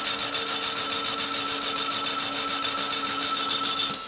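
Starter motor cranking a Saturn four-cylinder engine with its spark plugs removed, a fast, even mechanical rhythm with no compression strokes to slow it; it cuts off about four seconds in. The engine is being turned over to spread oil in the cylinders and WD-40 in the exhaust ports through an engine that has been sitting.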